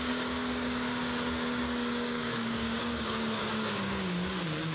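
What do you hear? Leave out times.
Turbocharged International 886 super stock pulling tractor running flat out while dragging a sled, a high turbo whistle riding over the engine.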